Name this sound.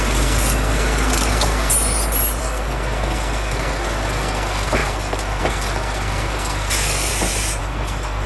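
steam locomotive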